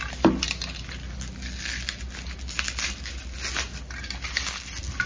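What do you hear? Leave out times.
Plastic bubble wrap and a plastic shipping bag crinkling and crackling in irregular bursts as hands unwrap a spray can.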